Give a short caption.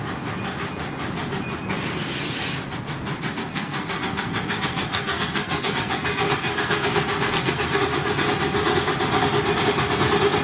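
Miniature-railway steam locomotive approaching, its exhaust beats growing steadily louder.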